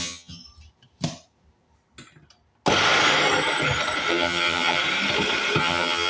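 A few clicks and knocks as the mixer-grinder jar is set on its base. About two and a half seconds in, the electric mixer grinder's motor starts suddenly and runs steadily at full speed on soaked green moong dal with almost no water, a mix too dry for the blades to grind.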